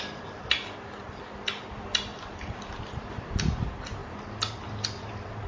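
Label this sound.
clicks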